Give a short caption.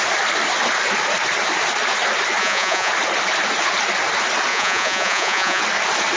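Water cascading over a low rock ledge into a shallow, stony stream: a steady rushing and splashing.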